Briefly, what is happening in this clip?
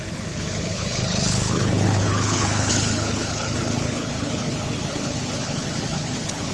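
A motor vehicle's engine passing by.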